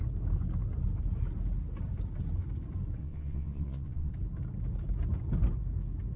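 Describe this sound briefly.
Steady low rumble of a car driving on a snow-covered street, heard from inside the cabin: engine and tyre noise.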